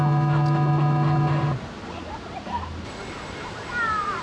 Wyspa Sobieszewska, Gdańsk, Poland - Grajace automaty
Grajace automaty rec. Rafał Kołacki